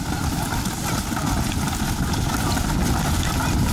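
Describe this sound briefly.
A train of wheeled plastic wheelie bins rolling over a gravel path, their small wheels rattling and crunching, with a slow-moving vehicle engine running.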